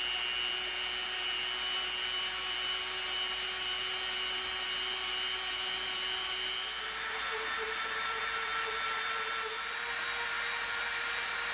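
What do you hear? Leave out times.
Dremel rotary tool with a sanding drum running steadily as it sands a bevel into EVA foam.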